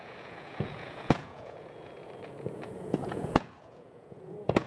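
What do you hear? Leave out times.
Aerial firework shells bursting, a string of sharp booms at irregular intervals, about a dozen in all.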